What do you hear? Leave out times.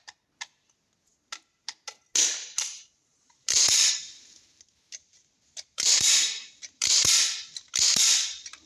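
Metal clicks, snaps and sliding rasps of a seven-shot .30 bore pistol's slide being racked and its hammer dry-fired, the rust-stiffened action now freshly oiled and moving freely.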